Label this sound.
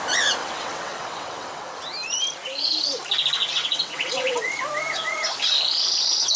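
birds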